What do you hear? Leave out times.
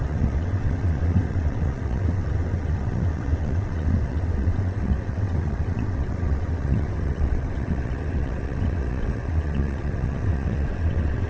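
Steady low rumble of a car driving, heard from inside the cabin: engine and road noise with no distinct knocks or strokes.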